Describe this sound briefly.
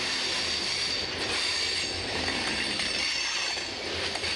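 Covered hopper cars of a freight train rolling past close by: continuous wheel-on-rail rumble with a steady high-pitched squeal from the wheels.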